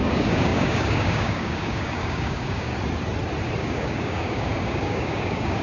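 E6-series Komachi coupled to an E5-series Hayabusa Shinkansen passing through the station at high speed: a loud, steady rush of air and wheel noise. It is loudest about half a second in and eases off near the end.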